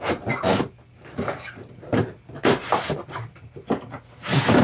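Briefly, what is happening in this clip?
A cardboard toy box being handled and opened: a run of short rustles, scrapes and knocks.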